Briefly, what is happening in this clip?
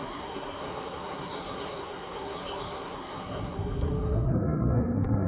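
Steady rush of river water with wind blowing across the microphone.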